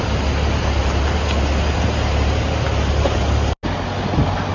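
Mahindra Thar 4x4 engine running low and steady as the vehicle creeps over a rocky track, with faint ticks of tyres on loose stones. The sound cuts out for an instant about four seconds in.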